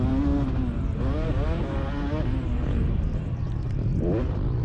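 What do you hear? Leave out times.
KTM 250 two-stroke motocross bike at race pace, close up from the rider's onboard camera. The engine revs climb and drop again and again as the rider rolls on and off the throttle.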